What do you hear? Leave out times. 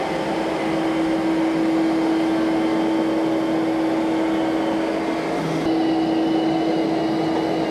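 iRobot Roomba Combo j5+ and Eureka E10s robot vacuums running as they vacuum carpet and tile floor: a steady whirring hum of fan and brush motors.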